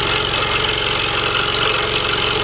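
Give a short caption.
Excalibur scroll saw running with a steady motor hum, its blade stroking up and down.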